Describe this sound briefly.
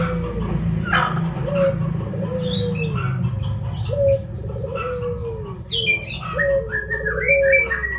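Several birds chirping and singing.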